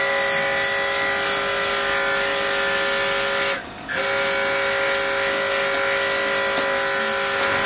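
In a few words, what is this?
airbrush compressor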